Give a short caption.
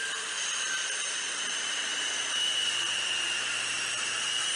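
Circular saw cutting a long board in two passes.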